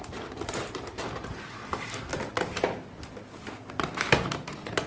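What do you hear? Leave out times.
Stiff clear plastic blister packaging crackling, crinkling and snapping with irregular sharp clicks as it is handled and pulled open by hand.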